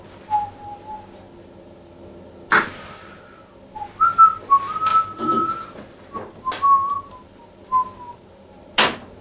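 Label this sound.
whistling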